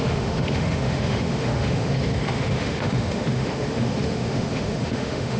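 Model cement train of hopper wagons and a brake van rolling past on the layout track: a steady low rumble with irregular light clicks from the wheels going over the rail joints.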